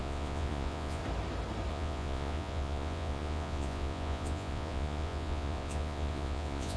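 Steady low machinery drone, with a few faint light clicks scattered through it.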